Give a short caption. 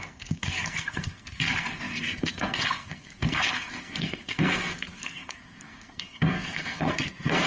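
Raw chicken wings being tossed and squeezed by hand in lime juice in a plastic bowl.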